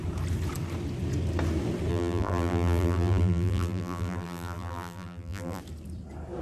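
Thin bánh xèo batter sloshing as it is stirred in a bowl, with a few sharp knocks of the utensil against the bowl, the loudest about two and a half seconds in.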